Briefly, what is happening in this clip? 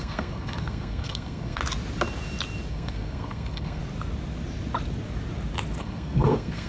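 Close-up mouth sounds of eating crispy fried catfish: chewing and biting with scattered sharp crunchy clicks.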